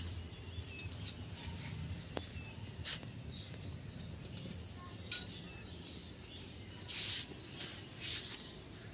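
Steady high-pitched insect chorus, with one sharp click about five and a half seconds in.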